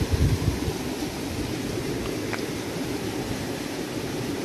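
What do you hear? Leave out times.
Steady rushing of flowing water.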